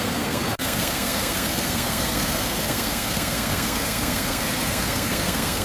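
Steady rush of water from a small stream spilling over rocks in a shallow cascade, with a very brief break in the sound just under a second in.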